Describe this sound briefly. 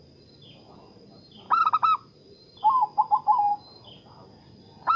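Zebra dove (perkutut) cooing.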